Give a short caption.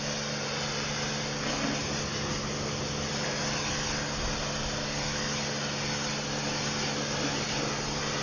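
Kränzle pressure washer spraying water onto a car's paintwork in a steady hiss, with the machine's motor and pump humming steadily underneath.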